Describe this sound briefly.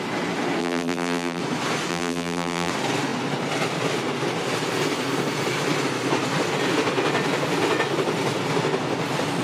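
Freight train of mostly empty container flatcars, hauled by an EF210 electric locomotive, rolling past at speed, its wheels clattering steadily over the rail joints.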